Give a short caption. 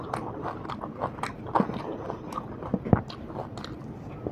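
Crisp pani puri shells stuffed with green chillies being bitten and chewed, an irregular run of crunches and chewing with a few louder crunches here and there.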